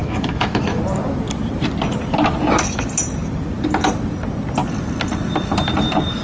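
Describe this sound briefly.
Scattered light clicks and taps as the hooks of a bungee hold-down strap are handled and hooked onto the deck-mounted corner brackets.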